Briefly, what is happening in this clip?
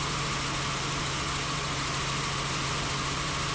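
Helicopter running steadily: a loud, unchanging drone of engine and rotor noise with a strong low hum.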